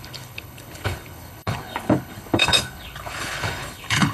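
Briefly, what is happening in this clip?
Metal spoon clinking and scraping against a plastic mixing bowl and a small ceramic bowl while a wet salad of bean sprouts and pickled lotus root is stirred and spooned out. Light clicks are scattered throughout.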